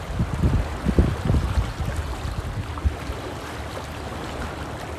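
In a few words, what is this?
lake waves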